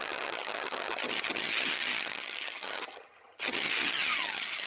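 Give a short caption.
A firefight: dense, rapid rifle and pistol shots, with bursts of automatic fire, overlapping almost without a break and briefly letting up a few times.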